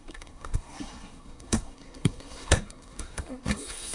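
Handling noise from a hand-held phone camera: scattered light knocks and taps, with a short rush of hiss near the end.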